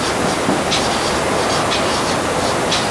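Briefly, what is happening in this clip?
Whiteboard marker writing letters on a whiteboard.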